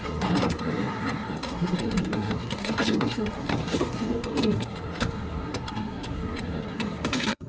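Shami pigeons cooing, with many sharp clicks and scrapes mixed in. The sound drops away suddenly shortly before the end.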